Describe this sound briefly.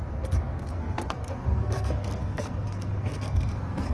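Wind rumbling on a phone microphone outdoors, with scattered light clicks and knocks from handling and steps on wood.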